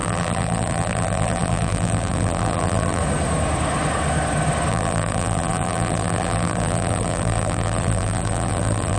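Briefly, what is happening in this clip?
Two Norfolk Southern EMD GP38-2 diesel-electric locomotives pass at a steady pace, their 16-cylinder diesel engines running with a low, even hum over the rumble of the train rolling on the rails.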